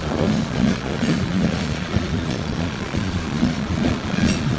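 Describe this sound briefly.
Freight train of coal cars rolling past: a steady rumble of steel wheels on rail with the clickety-clack of wheels over rail joints.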